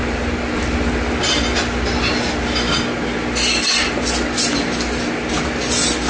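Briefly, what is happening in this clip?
Close-up eating sounds: crunchy bites and chewing of a crispy fried pork chop, irregular crackling crunches.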